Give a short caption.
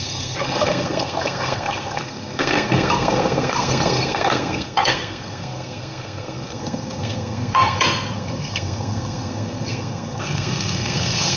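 Kitchen cooking sounds: a few scattered knocks and clicks.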